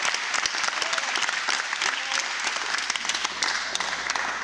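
Audience applauding, with dense clapping from many hands.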